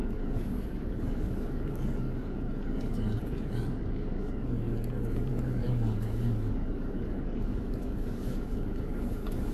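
Car interior noise while driving on a rough dirt road: a steady low rumble of engine and tyres, with a hum that fades out about six and a half seconds in.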